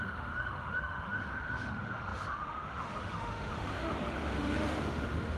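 Several police car sirens sounding at once, their rising and falling wails overlapping, over the rumble of traffic; they grow a little louder after about four seconds.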